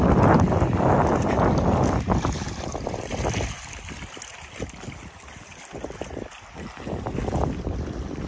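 Wind buffeting the microphone in gusts: a rumbling rush that is strongest in the first few seconds, eases off about halfway through, and picks up again near the end.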